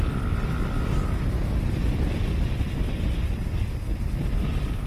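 Riding noise from a Yamaha NMAX scooter on its break-in ride: a steady low rush of wind on the microphone over the running engine, with a faint thin whine coming and going twice.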